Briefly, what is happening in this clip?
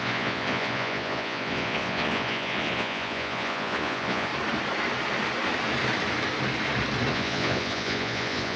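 Electric model train running steadily on three-rail track: a steady motor hum with the sound of wheels rolling over the rails.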